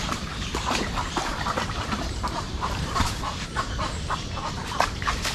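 Light splashing with many scattered small clicks and snaps, from someone wading through shallow water among mangrove roots and branches.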